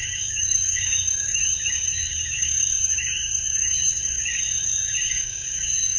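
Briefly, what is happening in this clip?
Insects in a dry field buzzing steadily.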